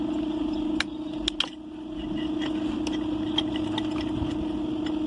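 A few light metallic clicks and taps as parts are handled on a scooter's bared engine cylinder, around the studs, head gasket and cam chain, over a steady background hum. The sharpest clicks come about a second in and again half a second later.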